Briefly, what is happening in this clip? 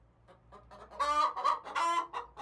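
Chickens clucking and calling loudly.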